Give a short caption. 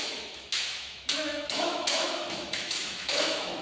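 Bamboo shinai striking and clacking against each other and on armour in kendo sparring.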